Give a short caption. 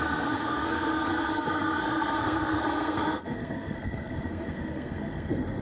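Burner firing the boiler of a home-built steam motorcycle, running with a steady pitched hum over a low rumble.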